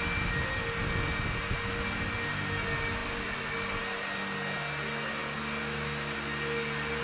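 Steady whirring hiss of a motor-driven machine running, like a blower or compressor, with a few faint steady tones. A low rumble under it drops away about halfway through.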